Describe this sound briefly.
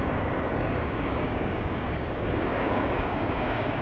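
Airbus A350-900's Rolls-Royce Trent XWB turbofans on final approach with the landing gear down: a steady jet rumble with a faint high whine. It grows louder as the airliner comes close and passes.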